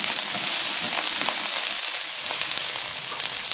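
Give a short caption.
Curry leaves, diced celery, ginger and red chilli sizzling in hot oil as they are stir-fried, with a wooden spatula scraping and tapping against the non-stick pan.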